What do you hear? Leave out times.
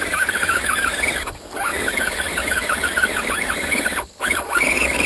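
Electric drive motor and gearbox of an RC scale crawler whining under load as it climbs, the pitch wavering with the throttle.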